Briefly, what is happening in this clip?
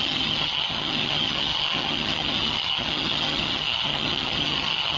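Passenger train running past close by.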